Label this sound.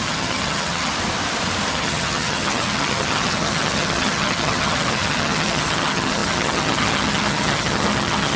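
river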